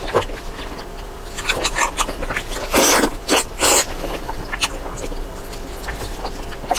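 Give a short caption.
Close-miked eating of braised pork trotters: wet, irregular smacking, sucking and chewing mouth sounds as meat is bitten and sucked off the bone, with a few louder clusters. A steady low hum runs underneath.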